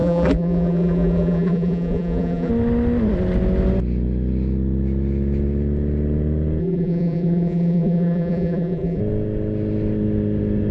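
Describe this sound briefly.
Sport bike engine heard from on board under way.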